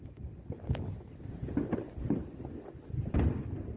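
Aerial fireworks shells bursting overhead: a series of about five sharp bangs, irregularly spaced, the loudest two in the second half.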